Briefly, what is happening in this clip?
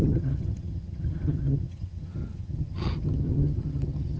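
Wind buffeting the microphone in uneven gusts, with the swish of steps through dry grass.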